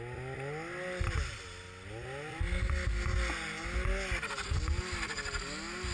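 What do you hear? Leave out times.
Snowmobile engine repeatedly revving up and backing off as the throttle is worked through deep powder snow.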